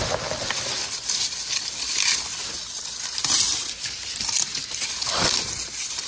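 Dry dead leaves and twigs rustling and crackling as a hand pulls through a leafy shrub, with a few sharper cracks of twigs. The rustling stops abruptly about a second before the end, leaving a quieter background.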